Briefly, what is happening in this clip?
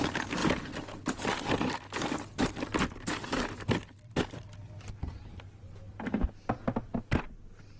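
Ice cubes poured from a bag into a plastic cooler, clattering and crunching onto glass and plastic drink bottles in several pours with short pauses between them.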